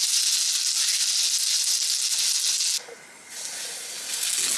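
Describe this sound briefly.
Butter sizzling in a frying pan over a charcoal grill: a steady, crackly hiss.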